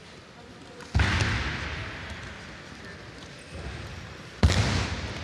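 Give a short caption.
Heavy thuds of wrestlers' bodies hitting the training mats, about seven in all, each a sudden slam that echoes round a large hall. Voices murmur throughout.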